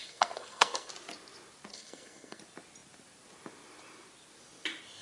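A sharp snip of side cutters cutting a piece of heat-shrink tubing, followed by a quick cluster of clicks and taps and then scattered light ticks of small fishing tackle being handled on a workbench.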